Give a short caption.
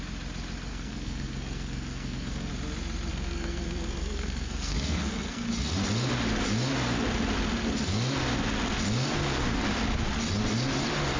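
1958 Jaguar XK inline-six with twin SU carburettors running on an engine stand. It idles steadily.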